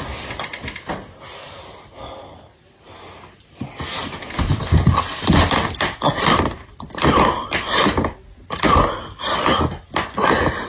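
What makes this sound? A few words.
breathing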